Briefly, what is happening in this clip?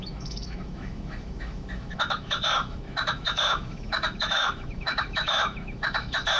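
Young male red-legged partridge ('pollo') calling from a decoy cage.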